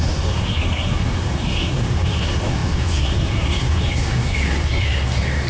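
Birds chirping over a steady low hum, then near the end a single very loud .308 rifle shot, a 152-grain tungsten-core handload fired from a bolt-action rifle, with a long echoing tail.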